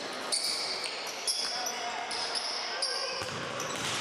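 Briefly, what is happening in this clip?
Court shoes squeaking on a sports hall floor over and over, with a futsal ball bouncing and players' voices echoing in the hall.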